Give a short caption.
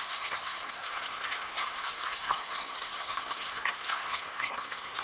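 Water dripping and trickling from a gutter: a steady splashy trickle with many quick, irregular drips.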